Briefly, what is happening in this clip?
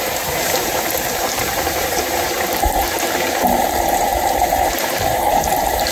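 Flour-crumbed chicken pieces deep-frying in hot oil in a kadhai over a low flame: a steady sizzle.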